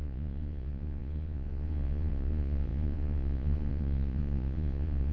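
Steady low rumble of background noise, with no distinct events.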